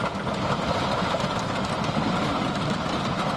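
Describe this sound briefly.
A steam locomotive hauling a train of passenger coaches approaches and passes.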